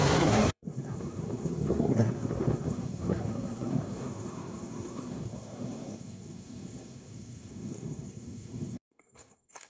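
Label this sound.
wind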